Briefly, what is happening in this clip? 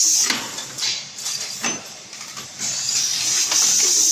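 Automatic bottle blow molding machine cycling.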